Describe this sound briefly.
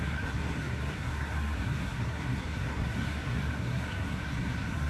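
Diesel multiple-unit train standing at the platform with its engines idling.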